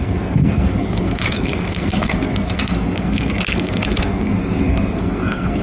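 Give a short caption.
Foil wrapper of a trading card pack crinkling and tearing as it is pulled open by hand, in irregular crackly bursts.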